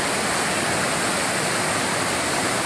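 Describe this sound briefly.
Steady, loud rushing of a broad, low waterfall: river water cascading in white rapids over rock ledges.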